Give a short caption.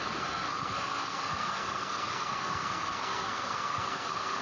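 Steady machinery noise of a food-processing plant: a hiss with a constant whine running through it. Low thumps from footsteps and handling come and go.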